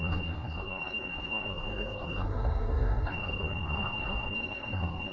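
Inverter's alarm buzzer giving a long, steady, high-pitched beep that cuts off a little under two and a half seconds in and then starts again about a second later.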